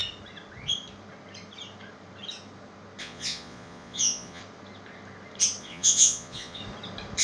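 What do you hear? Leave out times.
Budgerigar chattering in a fast run of short, high chirps.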